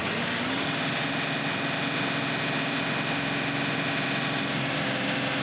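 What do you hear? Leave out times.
John Deere 2038R compact tractor's diesel engine running with its loader hydraulics pulling up against a chained-down scale.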